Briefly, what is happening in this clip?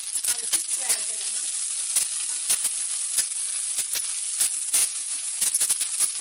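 Sliced onions sizzling in hot oil with mustard seeds in a stainless steel kadhai, stirred and scraped around the pan with a spatula. A steady frying hiss with frequent sharp clicks.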